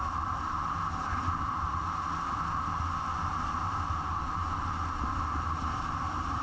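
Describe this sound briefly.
Snowboard running fast over packed snow with wind rushing over a GoPro's microphone: a loud, steady rush and rumble.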